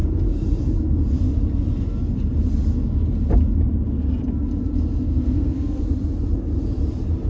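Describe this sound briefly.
A car driving on a country road: steady engine and tyre rumble with a constant hum.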